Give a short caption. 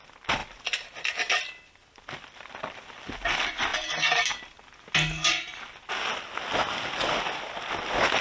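Plastic tarp rustling and crackling as it is pulled back and gathered up by hand, in irregular bursts.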